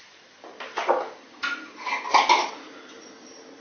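Kitchenware being handled: a handful of short, light clinks and knocks, bunched between about a half and two and a half seconds in.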